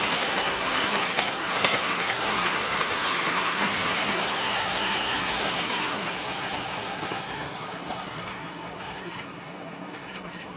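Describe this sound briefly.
A Korail electric locomotive's train passing.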